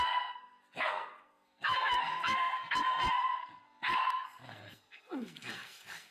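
Small white spitz-type puppy barking a quick series of short, sharp, high yaps, some in rapid pairs, while crouched in a play bow: playful barking that invites play. The barks get softer and sparser near the end.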